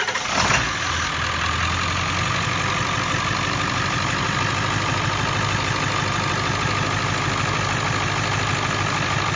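Ford 7.3-litre Power Stroke V8 turbo-diesel turning over on the starter, catching about half a second in and settling into a steady idle. It is the long crank of a diesel whose high-pressure oil system is still being purged of air after its high-pressure oil pump lines were replaced.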